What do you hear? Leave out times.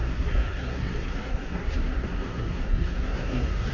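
City street ambience.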